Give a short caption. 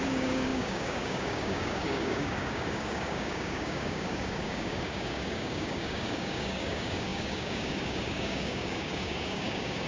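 Steady rushing hiss of a large plaza fountain's water jets and falling spray, with city traffic mixed in.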